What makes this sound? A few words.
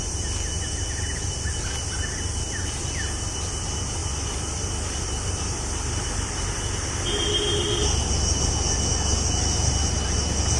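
engine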